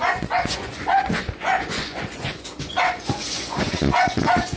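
Dog whimpering in a string of short, high cries, about seven of them spread across a few seconds.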